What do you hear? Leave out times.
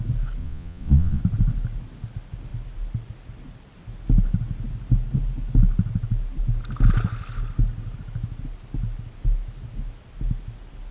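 Water lapping and knocking against a plastic kayak hull, an irregular run of low, muffled thumps.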